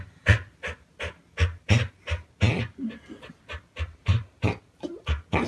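A dog panting quickly and evenly, about three breaths a second, with a faint short whine once or twice.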